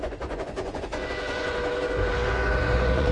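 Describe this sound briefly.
Train rolling over rail joints with rapid clattering, growing louder.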